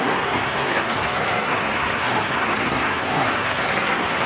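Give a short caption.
Engine-room noise of a running MAN B&W auxiliary diesel generator engine: a steady, even rush with no distinct beat or break.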